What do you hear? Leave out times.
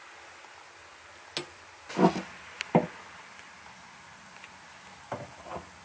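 A handful of short wooden knocks and clicks as a polished ball-peen hammer is handled and set against a plywood surface.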